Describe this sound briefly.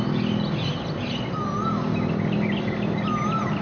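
Birds and insects.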